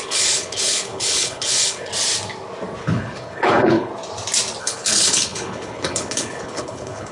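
Pump-mist setting spray bottle spritzed in quick succession, seven short hisses at about two and a half a second, then a single louder thud about 3.5 s in and a few more short sprays.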